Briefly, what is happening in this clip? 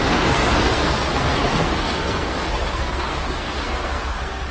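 Surf breaking and washing up a sandy beach, with wind rumbling on the microphone.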